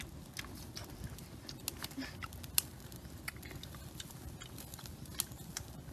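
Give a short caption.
Small wood fire crackling, with irregular sharp pops and snaps over a low steady rumble.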